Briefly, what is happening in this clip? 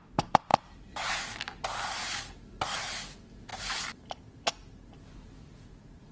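Small metal and brass parts of a vintage chrome perpetual flip calendar clicking and clinking as they are handled and taken apart, with diagonal cutters snipping and crunching through the old wooden dials.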